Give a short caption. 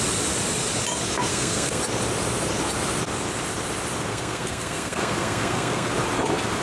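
A series of short metalworking shots.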